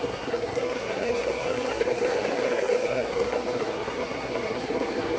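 WMW-Heckert dual-spindle universal milling machine's vertical spindle running steadily at 710 RPM without cutting, a steady hum with a clear tone through it that grows a little stronger after about a second and a half.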